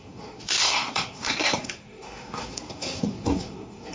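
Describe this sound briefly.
Handling noise from soldering work on a TV main board: a few sharp clicks and clatters as the board and tools knock against the TV's sheet-metal chassis.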